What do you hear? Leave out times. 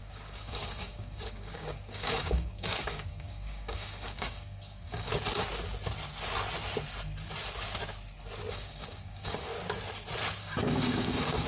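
Plastic cling film rustling and crinkling in irregular bursts of handling as it is stretched over a towel-covered wicker proofing basket.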